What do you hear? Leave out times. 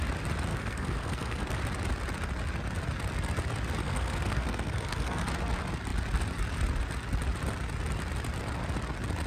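Steady rush of wind and road noise in a moving vehicle, with a deep rumble of wind buffeting the microphone.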